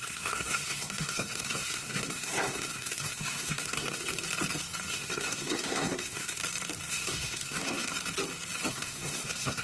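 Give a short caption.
Diced onions sizzling in oil in a nonstick saucepan, stirred with a silicone spatula that scrapes and taps against the pan.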